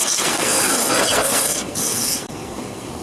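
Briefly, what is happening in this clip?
Dry rustling and scraping as a person moves among dry reed stalks.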